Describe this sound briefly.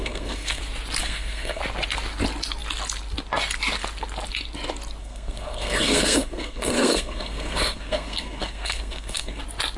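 Close-miked eating sounds: chewing stir-fried glass noodles with egg.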